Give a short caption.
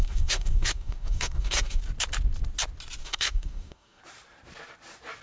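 Plastic snow shovel scraping and knocking along a snow-covered sidewalk, many sharp strokes in quick succession with some squeaks.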